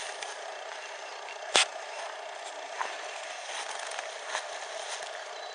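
Steady outdoor background hiss, with one sharp click about one and a half seconds in and a few faint ticks.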